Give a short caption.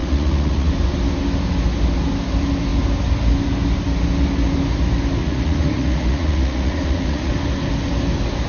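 Steady hum of running mechanical-room equipment: a low rumble under a constant mid-pitched drone, with no starts, stops or changes.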